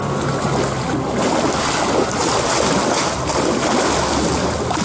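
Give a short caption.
Tugboat's diesel engine running on the water, under wind buffeting the microphone.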